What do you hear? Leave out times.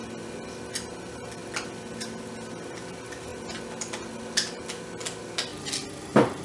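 Scattered sharp clicks and light knocks of a screwdriver turning out the screws of an ORPAT HHB-187E hand blender's plastic housing, with the body handled between turns.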